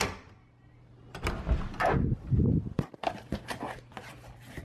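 A doorknob latch clicks sharply as a door is opened, then cardboard box flaps rustle and scrape as they are pulled open by hand, with a sharp knock about three seconds in.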